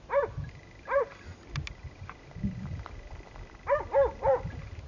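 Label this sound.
dog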